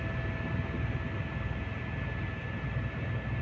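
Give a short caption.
Helicopter cabin noise heard from inside in flight: a steady engine drone over a fast, low rotor beat.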